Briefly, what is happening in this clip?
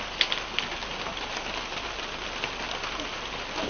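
Steady rain falling on a surface, an even hiss throughout.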